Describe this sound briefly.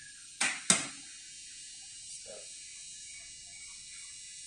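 Contactors and push buttons on a star-delta starter training board clicking as it is operated.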